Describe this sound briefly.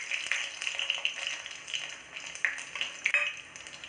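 Whole tadka spices (bay leaves, dried red chillies, cumin, black pepper and garlic cloves) sizzling and crackling in hot mustard oil in a kadhai, swelling louder in spells as they fry towards golden brown.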